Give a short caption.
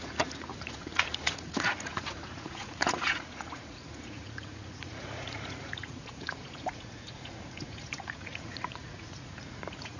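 Live eels squirming in a bucket of mud and water, making scattered wet slaps, squelches and small splashes.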